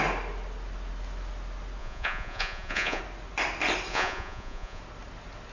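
A single ringing knock as a front wheel is seated into the suspension fork's dropouts, then a run of short metal clicks and taps as a 15 mm thru-axle is pushed through the hub and engaged.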